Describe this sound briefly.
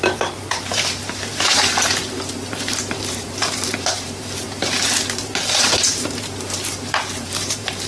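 Metal spoon stirring a thick, lumpy wheat-flour and water batter in a plastic bowl, with irregular clicks and scrapes as it knocks and drags against the bowl's sides.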